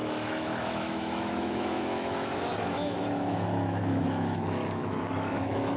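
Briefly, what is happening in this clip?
Winged sprint-type race car engines running hard around the circuit, their pitch rising and falling as they accelerate and lift off.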